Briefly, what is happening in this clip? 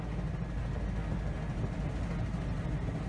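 Helicopter in flight, heard from inside the cabin: a loud, steady engine and rotor drone with a thin, steady high whine above it.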